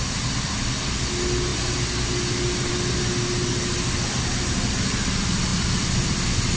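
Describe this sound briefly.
Steady machinery noise in a tequila distillery's still house, an even mechanical rush of pumps, fans and ventilation around the pot stills.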